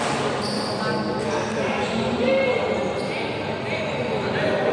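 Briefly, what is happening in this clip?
Badminton play in an echoing hall: sharp, irregular clicks of rackets striking the shuttlecock, over steady chatter and calls from players and spectators.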